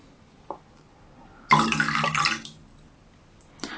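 Water poured from a plastic cup onto a glass pane, splashing and dripping off the glass into a plastic tub below. A faint tick comes early, a louder spell of splashing lasts about a second from a little before halfway, and a few small drips fall near the end.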